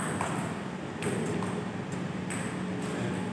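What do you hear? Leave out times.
Table tennis rally: the ball clicks back and forth off the bats and the table in quick, irregular succession, over a steady low hum.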